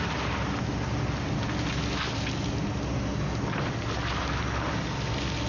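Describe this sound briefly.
Takeuchi TB2150 excavator's diesel engine running steadily under work.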